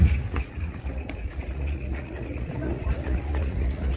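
Shopping cart pushed briskly across a hard store floor: a steady low wheel rumble with scattered rattles and clicks, and a loud thump just after the start. Faint voices in the background.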